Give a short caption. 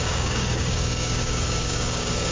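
Electric power tools running steadily.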